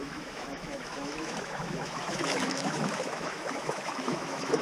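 Kayak paddling through a shallow, rippling river: water splashing and gurgling around the hull and paddles, a little louder about halfway through.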